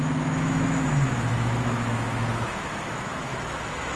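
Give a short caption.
Road traffic and engines running, a steady vehicle noise.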